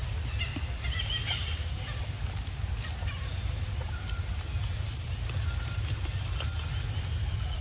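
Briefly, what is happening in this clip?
Outdoor forest ambience.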